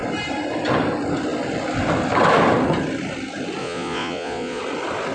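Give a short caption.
Diesel light trucks driving off a ferry onto its steel ramp, engines running steadily. Two short loud noises stand out.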